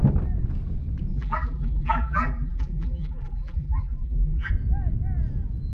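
Australian cattle dog barking at cattle: a few short barks between about one and a half and two and a half seconds in, another near five seconds, then some brief rising-and-falling yelps.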